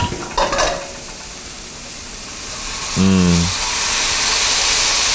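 Thick teriyaki sauce poured into a hot wok of sliced mushrooms, sizzling and hissing as it hits the pan. The sizzle builds about halfway through and then holds steady.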